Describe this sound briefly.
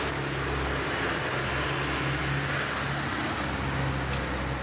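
A motor vehicle's engine running close by in the street, a steady low hum under road and traffic noise.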